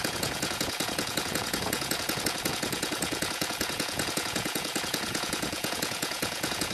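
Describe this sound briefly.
Saito FG-36 four-stroke gasoline model aircraft engine on CH Ignitions CDI, swinging an 18x6 propeller at a low idle of about 1300 rpm, its firing beat even.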